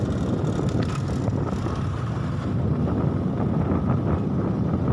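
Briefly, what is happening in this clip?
Motorcycle engine running steadily while riding on a dirt road, with wind buffeting the microphone.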